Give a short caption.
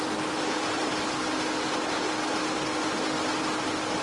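Steady engine hum from a large motor yacht under way at low speed: a constant low drone over an even background hiss.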